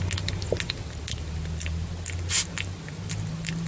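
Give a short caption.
A young red fox kit chewing soft banana: many quick, irregular wet clicks of its mouth and teeth. A low hum runs underneath for parts of it.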